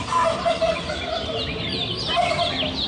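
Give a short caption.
Birds calling: a steady, dense chatter of high chirps, with about six short, louder and lower calls scattered through.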